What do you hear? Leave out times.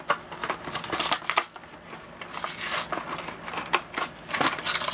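Cardboard-and-plastic blister packaging being torn and peeled open by hand: an irregular run of rips, crinkles and snaps.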